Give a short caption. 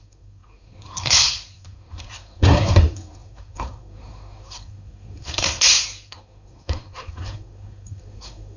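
A kitchen knife cutting the spiny fins off a sea bream on a cutting board.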